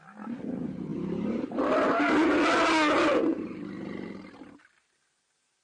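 A large animal roaring loudly in a wildlife encounter between a lion and an elephant. It rises over about two seconds, is loudest for a second or so, then fades and stops.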